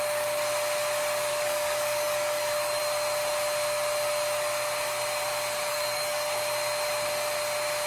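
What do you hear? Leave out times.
Earlex 5500 HVLP spray station's turbine running steadily, blowing air and paint through a hand spray gun: an even rush of air with a constant whine over it.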